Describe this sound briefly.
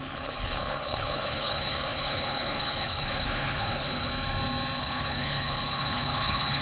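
Electric RC scale model helicopter flying in low and landing: a steady high-pitched motor whine over the rotor's whirr, growing louder as it approaches.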